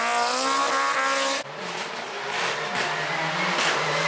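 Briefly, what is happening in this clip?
Rally car engines revving hard as the cars pull away, the pitch climbing through the gears with quick gear changes. The cars come one after another.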